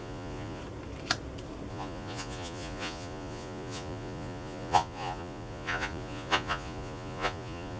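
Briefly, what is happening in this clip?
About a dozen separate sharp clicks and taps from hands handling paper pieces and small craft tools on a tabletop.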